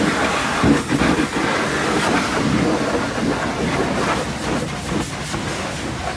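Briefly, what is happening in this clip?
Pressure washer's high-pressure water jet spraying over a truck's diesel engine and front suspension: a steady hiss of spray on metal that swells and fades as the lance moves.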